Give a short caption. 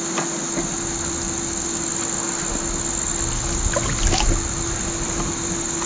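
Steady high-pitched insect chorus over low rumbling handling and water noise.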